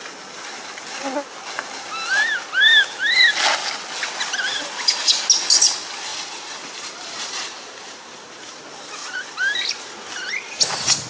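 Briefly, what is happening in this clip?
Short, high, arched chirping calls from a small animal, in two runs of three or four.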